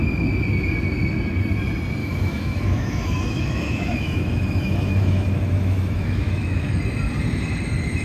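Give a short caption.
Thalys PBA high-speed trainset arriving at a platform and rolling slowly past.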